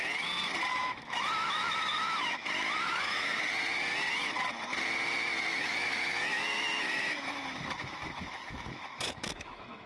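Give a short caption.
Onboard sound of a Thunder Tiger EMTA RC monster truck driving: its brushless electric motor and geared drivetrain whining, pitch rising and falling with the throttle, with tyre and gravel noise.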